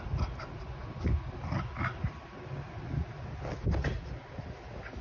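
Two small dogs play-fighting, scuffling and bumping about on a bed with short, irregular dog noises. A single heavy thump about three and a half seconds in is the loudest sound.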